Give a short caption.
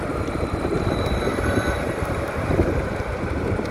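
Electric motors of an SYL-08 V3 electric mountainboard whining, the pitch slowly rising as the board speeds up.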